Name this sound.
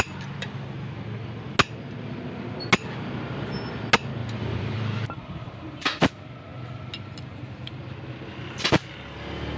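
hammer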